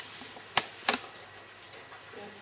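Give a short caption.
Handling noise: a few separate sharp clicks over faint rustling, from clothing being adjusted close to the microphone.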